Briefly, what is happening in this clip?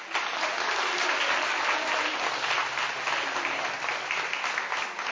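Audience applauding, many hands clapping.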